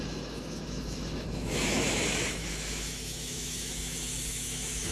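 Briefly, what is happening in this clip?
Oxy-fuel cutting torch hissing steadily as it cuts through the rusted steel of a trailer frame.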